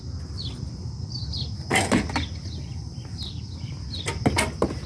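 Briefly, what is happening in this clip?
Wooden recurve bows being shot.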